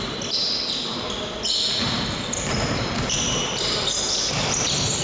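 Basketball being played on an indoor court: sneakers squeak again and again on the gym floor and the ball bounces, all echoing in the large hall.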